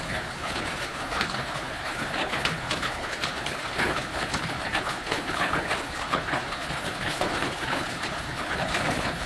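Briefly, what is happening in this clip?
A few sharp knocks as a tent stake is set into the ground.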